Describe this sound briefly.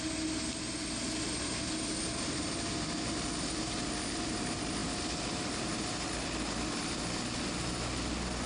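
Single-engine Eurocopter AS350 Écureuil helicopter running on the ground.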